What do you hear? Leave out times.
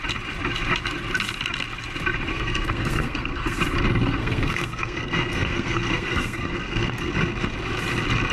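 Brushless electric motor and drivetrain of a Team Associated SC10 short course RC truck whining steadily as it drives, over a dense rumble of tyres on gravel and pavement, picked up by a camera mounted on the truck.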